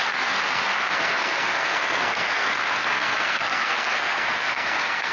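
Audience applauding: steady, dense clapping from a large crowd, easing off a little near the end.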